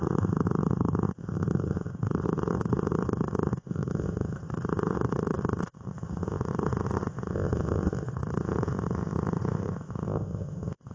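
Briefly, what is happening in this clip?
Domestic cats purring close up, a steady purr that swells and fades with each breath.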